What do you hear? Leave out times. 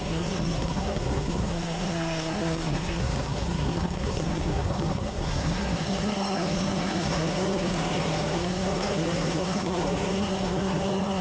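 DJI Phantom quadcopter's motors and propellers humming steadily, heard from the camera on the drone, with a steady high whine above the hum.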